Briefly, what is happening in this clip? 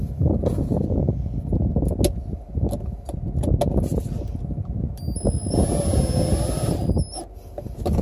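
Cordless drill/driver driving self-tapping screws into the top of a plastic RV battery box.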